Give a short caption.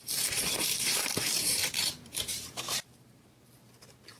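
Paper being torn and handled on a kraft-paper journal page.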